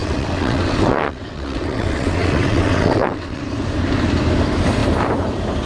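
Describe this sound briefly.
Double-stack intermodal freight train's container well cars rolling past close by: a steady rumble and clatter of steel wheels on rail.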